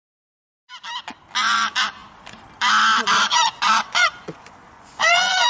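Bar-headed geese honking: several bursts of nasal honks, starting about half a second in.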